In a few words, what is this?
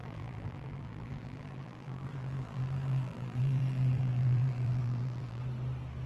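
car engine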